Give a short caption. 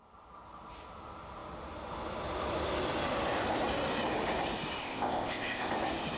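TGV high-speed train passing close by at speed: a loud steady rush of wheels on rail and air, with a rapid rhythmic clatter of the wheels over the rail joints and a high hiss.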